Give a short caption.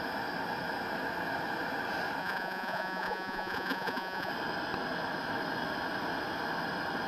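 Mini propane-butane canister stove burning at high flame.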